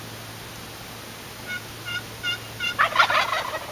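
Four short, evenly spaced turkey yelps, then a wild turkey gobbler gobbling about three seconds in, the loudest sound of the stretch.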